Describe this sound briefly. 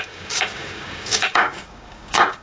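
Kitchen knife chopping green onions on a wooden cutting board.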